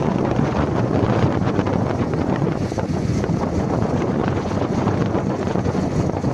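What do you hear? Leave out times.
Steady wind rush on the microphone mixed with road and engine noise from a vehicle moving at speed.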